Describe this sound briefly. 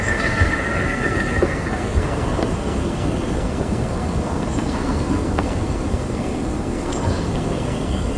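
Steady outdoor background hiss with a bird calling.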